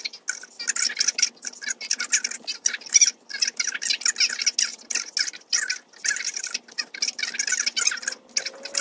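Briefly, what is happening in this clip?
Pen scratching on paper as notes are written by hand, a quick, irregular scratching.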